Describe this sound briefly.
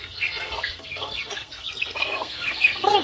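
A flock of young chickens peeping in a dense, high chorus, with clucks and short calls among them.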